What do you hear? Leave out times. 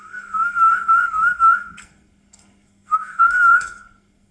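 Warbling whistle in two phrases.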